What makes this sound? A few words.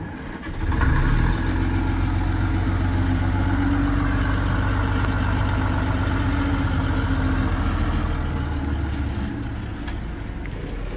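diesel generator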